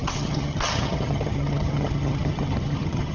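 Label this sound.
camcorder noise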